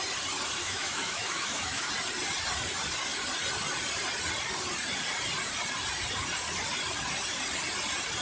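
Steady rush of river water pouring over a cascade, an even hissing noise without a break.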